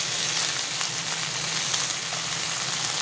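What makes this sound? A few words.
frying food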